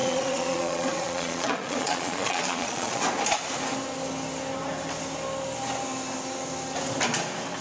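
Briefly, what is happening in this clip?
Brokk 180 demolition machine working its grapple: a steady hydraulic hum that swells and fades as the arm moves, with concrete chunks knocking and clattering as they are loaded into steel trash bins.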